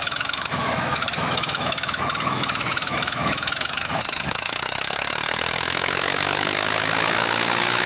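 Sonalika and Swaraj 744 tractors' diesel engines running hard during a tug-of-war pull; about halfway through the sound settles into a steady engine note that slowly climbs, with a thin high whine over it.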